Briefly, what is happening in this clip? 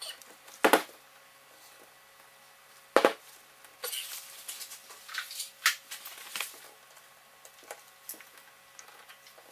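Hands-on work noise.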